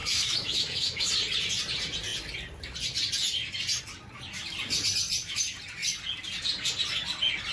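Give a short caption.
A flock of budgerigars chattering in an aviary.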